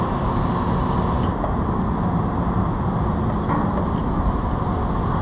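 Steady machinery noise on a job site: an even, unbroken drone with no pitch changes or pauses.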